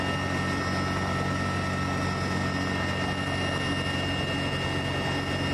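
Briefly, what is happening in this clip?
Cabin noise of a CH-53E Super Stallion heavy-lift helicopter in flight with the rear ramp open: loud, steady rotor and turbine noise with high whining tones.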